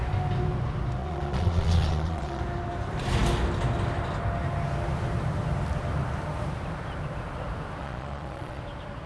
南興溪橋, 大武鄉南迴公路 - waves and bird tweets
The stream flows out of the sea, Waves, traffic sound
Zoom H2n MS+XY
Taitung County, Taiwan, 24 April